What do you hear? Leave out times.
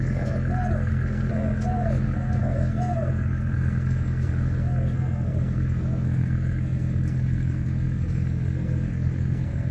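Spotted doves cooing in quick runs of short arched notes.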